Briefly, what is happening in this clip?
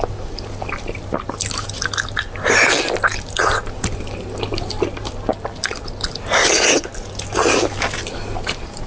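Biting and chewing of braised meat on the bone, close to the microphone, coming in irregular bursts over a steady low hum.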